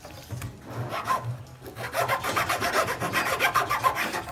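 A knife blade scraping along a small wooden stick in quick, repeated short strokes, shaving and flattening the wood; the strokes start about half a second in and grow faster and louder after about two seconds.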